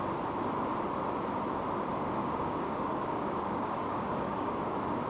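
Steady room noise: an even hiss with no distinct events.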